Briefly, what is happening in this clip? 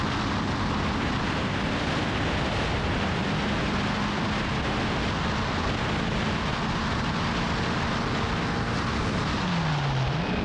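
Open-cockpit Formula 750 race car at racing speed, heard from on board: wind rush and engine running hard.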